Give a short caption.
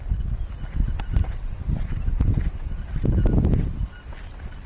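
Wind buffeting the microphone in irregular gusts, with footsteps on a path and a few faint bird chirps.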